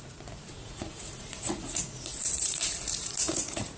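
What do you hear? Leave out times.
Scissors cutting through plastic packing tape on a cardboard box.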